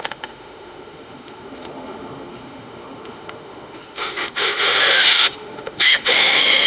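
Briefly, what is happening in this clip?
Cordless drill running against the wood of an OSB panel.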